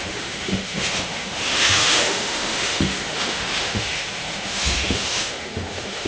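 Rustling and scuffing of a person moving through a narrow cave passage, with irregular bursts of hiss-like noise and a few soft knocks.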